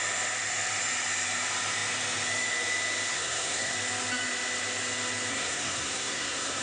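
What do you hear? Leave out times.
CNC router's high-speed electric spindle (a HITECO unit) running steadily while its bit carves a relief into a wooden panel: a constant high whine over a rushing cutting noise.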